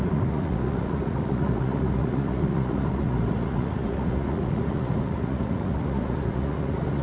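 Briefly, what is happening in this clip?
Steady road, tyre and engine noise inside a car cruising at motorway speed, with a few faint ticks.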